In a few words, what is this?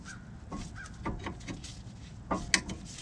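C-clamp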